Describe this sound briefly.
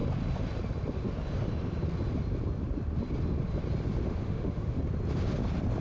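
Wind buffeting an action camera's microphone in paraglider flight: a loud, steady low rumble that swells in gusts.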